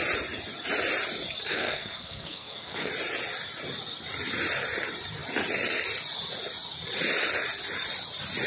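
A person moving through leafy ground cover, with hissing rustles and breathing that swell and fade about once a second.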